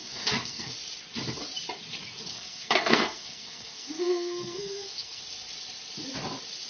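Kitchen tap running steadily into a stainless-steel sink while a pot lid is rinsed, with several clatters of the lid and metal against the sink. The loudest clatter comes a little past two and a half seconds in, and a brief held tone follows about a second later.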